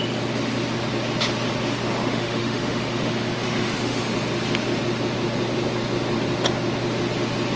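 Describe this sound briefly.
Steady low electrical or fan-type hum in a workshop, with a few faint light clicks of metal as a bearing retainer is slid over a transmission input shaft.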